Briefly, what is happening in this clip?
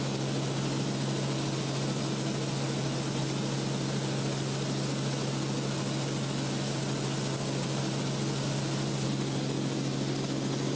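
Aircraft engine running steadily, heard from inside the cabin: a constant low hum with a rushing noise over it that does not change.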